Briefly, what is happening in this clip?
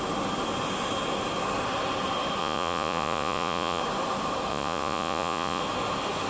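Boeing 777-200LR's two GE90 turbofan engines running at taxi power as the airliner taxis in: a steady jet whine with two high held tones over a broad rush.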